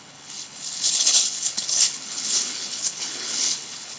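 Irregular rustling of ivy and dry fallen leaves underfoot as someone walks barefoot through a ground-cover bed.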